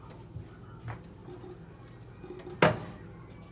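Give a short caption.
Light kitchen clatter: scattered small clicks and knocks of dishes or pans over a low room hum.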